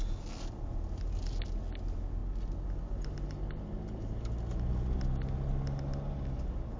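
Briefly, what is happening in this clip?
Car cabin noise while driving: a steady low rumble of engine and tyres.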